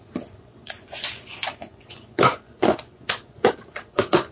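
Small plastic chalk paste jars and craft tools clicking and clacking as they are handled, set down on a tabletop and rummaged in a plastic caddy: a quick, irregular string of sharp clicks, with a couple of louder knocks near the middle.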